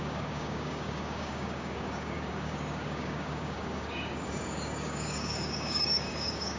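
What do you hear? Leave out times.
Pakistan Railways PHA-20 diesel locomotive running with a steady low engine drone.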